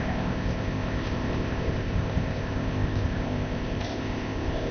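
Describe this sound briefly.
City street traffic.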